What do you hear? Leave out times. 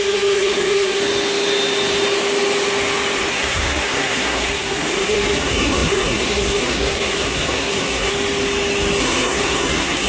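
Backpack vacuum cleaner running steadily with a constant motor whine and hiss of suction as its nozzle is worked over a sofa's fabric deck.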